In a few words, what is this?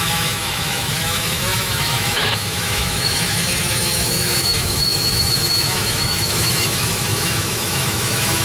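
drone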